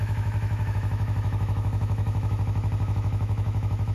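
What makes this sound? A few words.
motorcycle engine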